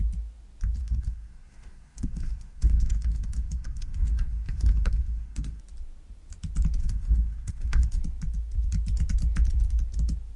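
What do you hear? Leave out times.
Typing on a computer keyboard.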